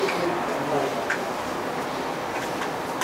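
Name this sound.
room tone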